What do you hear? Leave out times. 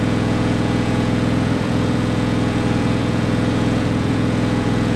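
Ingersoll 7020L tractor engine running steadily in place.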